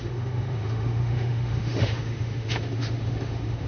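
Refrigerated delivery van running while parked: a steady low hum. A few sharp knocks come about halfway through, the loudest first.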